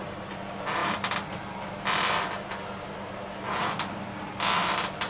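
Floor of an acrylic bathtub creaking five times, about a second apart, as a person's weight shifts on it: the tub bottom flexing because it has no mortar or plaster of Paris bed underneath. A steady low hum runs beneath it.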